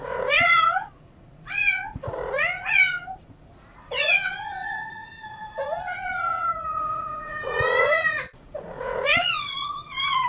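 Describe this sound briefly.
Domestic cats meowing over and over, mostly short calls one after another.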